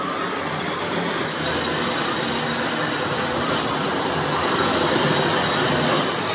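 Metal lathe turning a tractor differential case: the cutting tool scraping the spinning workpiece with a high-pitched squeal over the machine's running, growing louder toward the end.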